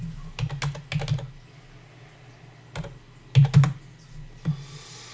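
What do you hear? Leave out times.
Computer mouse and keyboard clicks.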